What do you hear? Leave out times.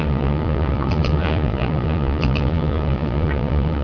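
A few faint, short clicks scattered over a low, steady room hum.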